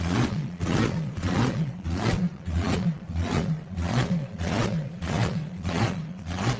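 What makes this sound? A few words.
boat engine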